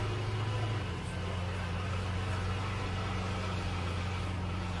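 Lamborghini Veneno's V12 engine running steadily at low speed, near idle. Its low, even note drops slightly in pitch about a second in and then holds.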